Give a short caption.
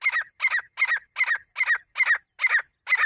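Grey francolin calling: two single notes.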